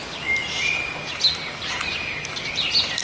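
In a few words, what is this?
bird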